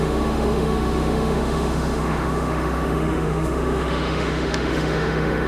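Champion 3400-watt dual-fuel inverter generator running steadily on propane, with economy mode off so the engine holds its speed.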